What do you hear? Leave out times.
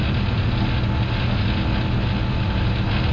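Airbus A350-1000 on its takeoff roll, heard from the flight deck: a steady, even rumble of the airliner's Rolls-Royce Trent XWB engines at takeoff thrust and its wheels running on the runway, with a faint steady tone above it.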